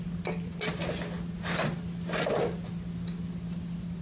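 A few light clicks and scrapes as hands twist the tie-down wires that hold a bonsai's root ball in its pot, the sharpest click about a second in, over a steady low hum.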